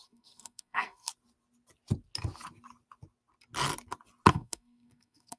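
Paper and cardstock pieces being handled on a work table: a few short rustles and light knocks, the loudest a sharp tap a little past the middle.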